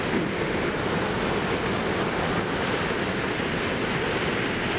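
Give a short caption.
Water pouring over a broad, low waterfall: a loud, steady, unbroken rush of falling water.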